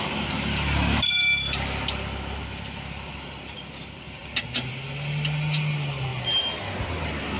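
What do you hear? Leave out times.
Road traffic passing, swelling and fading.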